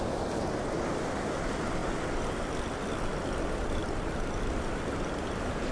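Steady wind rushing over the microphone, mixed with the wash of breaking surf.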